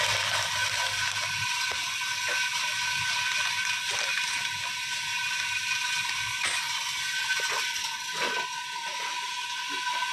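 Automatic nail and screw pouch packing machine running: a steady mechanical hum with a two-note whine and scattered light clicks, one sharper click about six and a half seconds in. It starts abruptly just after the beginning.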